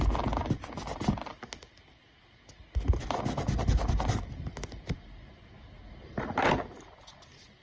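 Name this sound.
eraser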